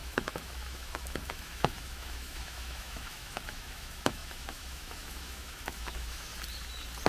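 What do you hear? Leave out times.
Steady rain falling, a fine hiss with scattered sharp ticks of single heavy drops striking close by, over a steady low rumble.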